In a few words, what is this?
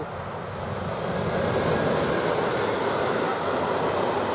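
freight train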